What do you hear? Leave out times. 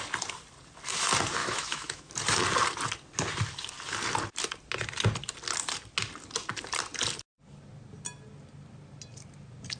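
Hands squeezing and pressing crunchy slime, giving a run of uneven crackles, crunches and pops, among them foam-bead slime (floam) pressed flat in a bowl.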